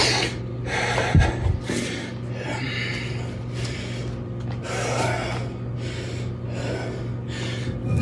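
A man breathing hard after an exhausting high-rep burpee and kettlebell workout, each breath audible at about one and a half a second as he catches his breath. A single thump comes about a second in.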